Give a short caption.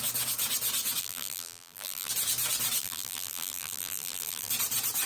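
Coarse 36-grit sandpaper rubbed by hand in quick strokes along a wooden hammer handle, stripping its old shellac finish. The rasping runs in long stretches broken by five brief pauses.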